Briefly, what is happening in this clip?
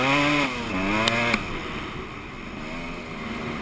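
Enduro dirt bike engine revving up and down as it is ridden.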